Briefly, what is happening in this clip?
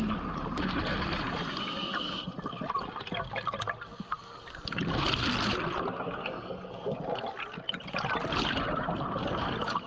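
Water gurgling and bubbling in uneven swells.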